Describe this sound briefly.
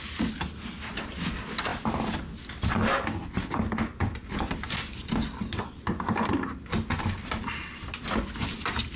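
Plastic push-tab fasteners being worked out of a car's plastic wheel-well liner with a pry tool: irregular clicks, knocks and scrapes of plastic.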